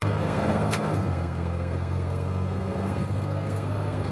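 Car engine and road noise heard from inside a moving car's cabin: a steady low rumble, with a faint tick about a second in.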